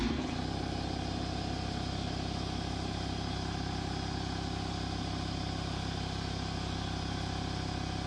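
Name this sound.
air compressor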